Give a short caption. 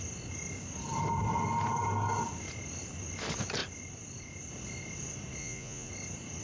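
Crickets chirping steadily as a faint night-time ambience.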